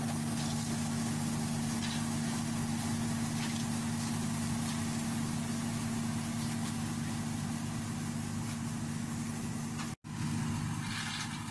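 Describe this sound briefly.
John Deere 6620 Turbo combine's turbocharged diesel running as it harvests corn.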